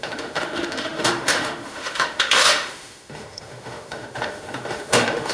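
Screwdriver backing out the screws that hold a dryer's sheet-metal top panel: irregular metal scraping and clicking, with one louder clack a little after two seconds in.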